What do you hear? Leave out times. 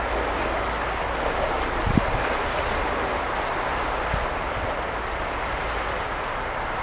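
Steady wash of choppy harbour water, with a low wind rumble on the microphone.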